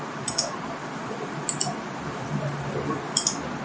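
Computer mouse clicking three times, each click a quick double tick as the button is pressed and released, spaced over a second apart, over faint room hiss.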